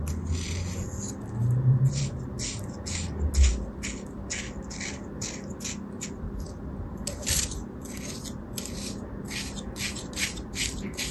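Scissors blade slicing and scraping through kinetic sand: a run of soft, gritty strokes, about two a second, with a few faint low thuds from handling the sand early on.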